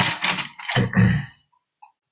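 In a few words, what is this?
throat clearing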